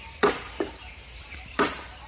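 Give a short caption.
Iron hand tools striking green bamboo poles as they are split and chopped.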